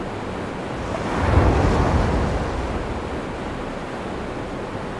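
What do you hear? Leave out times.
Helicopters droning over the sea: a rushing wash of wind and waves with a low, steady engine hum.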